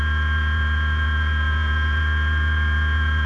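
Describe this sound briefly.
RC airplane's motor and propeller heard from a camera on the plane: a loud, steady hum with a high whine on top.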